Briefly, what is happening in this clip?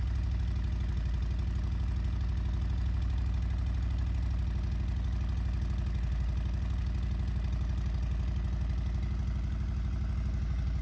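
Harley-Davidson Milwaukee-Eight 114 V-twin idling steadily after a cold start. It breathes through a Fuel Moto stainless 2-1-2 header and Jackpot Hi Roller mufflers with the dB killer inserts removed.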